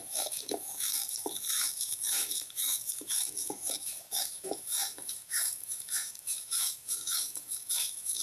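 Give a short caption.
Close-up crunching and chewing of a frozen pink bath sponge: a quick, continuous run of crisp crunches.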